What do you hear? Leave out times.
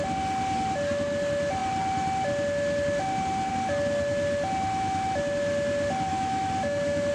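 Railway level-crossing alarm ringing a two-tone ding-dong.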